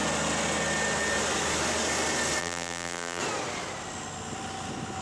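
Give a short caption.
Diesel engines of heavy farm machinery at a maize silage harvest, running under load: a wheel loader on the silage clamp, a tractor with a silage trailer and a forage harvester. The engine note changes abruptly several times as the shots change.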